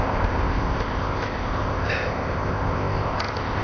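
Steady low rumble of background city traffic, with no distinct event standing out.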